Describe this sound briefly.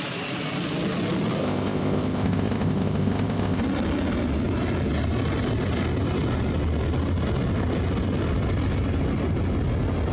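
Ilyushin Il-76's four Soloviev D-30KP turbofans at takeoff power as the aircraft climbs out and passes overhead.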